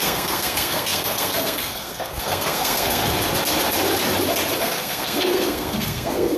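Flock of Sialkoti pigeons feeding on grain: many quick pecking ticks on the floor, with low cooing coming in a few times in the second half.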